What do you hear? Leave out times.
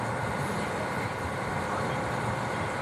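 KiHa 40 diesel railcar running along the line, heard from on board: a steady diesel engine drone mixed with the rumble of the wheels on the rails.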